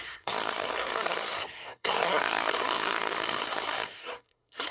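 Milwaukee impact driver spinning a spade bit as it bores through a pressure-treated wooden fence post. The motor runs under load in two long runs, about a second and then about two seconds, each cut off abruptly, with two short bursts near the end.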